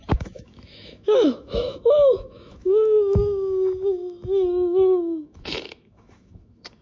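Two soft thumps about a second apart as plush toys are bounced on a leather couch, then a child's voice slides up and down and holds one long wordless 'ooo' for about two and a half seconds, ending with a breath.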